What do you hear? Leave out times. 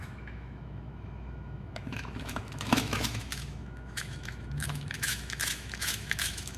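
Plastic candy toys and containers being handled.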